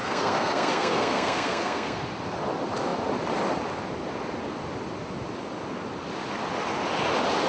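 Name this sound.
ocean waves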